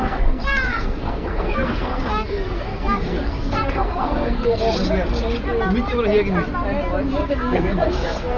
… talking a coffee at a stall at the edge of the market… children playing around their chatting parents… the flower stall across is packing up…
… eine Kaffeepause am Rande des Markts… Kinder spielen um ihre quatschenden Eltern herum… der Blumenstand gegenüber packt zusammen…
Hamm, Germany, 20 December, ~13:00